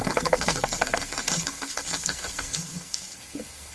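Quick run of light clicks and scrapes, several a second, fading out after about three seconds: an animal pressed up against a trail camera, its fur and body brushing the housing close to the microphone.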